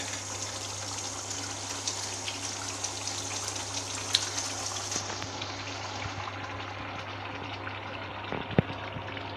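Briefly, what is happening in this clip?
Yogurt-based chicken korma gravy bubbling steadily in a pan as its water cooks down, with scattered small pops, over a low steady hum.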